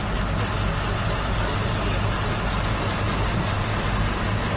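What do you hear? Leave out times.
Farm tractor engine running steadily at an even speed, powering a mounted trench-digging machine for harvesting Chinese yams.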